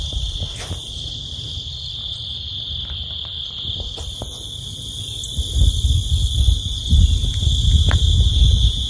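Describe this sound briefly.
Insects droning steadily in a high, unbroken band.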